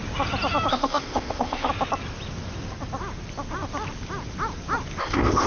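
Australian wood duck calling, faint: a quick run of repeated notes, then a spaced series of short calls that rise and fall in pitch. Near the end comes a splash and wingbeats as the duck takes off from the water.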